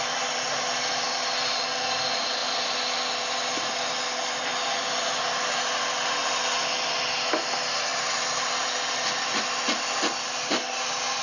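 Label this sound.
power tool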